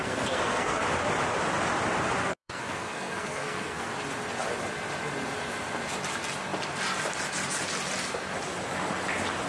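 Loud wind noise buffeting the camera microphone, which cuts off suddenly a couple of seconds in. It is followed by a quieter murmur of indistinct voices and movement from a group of people.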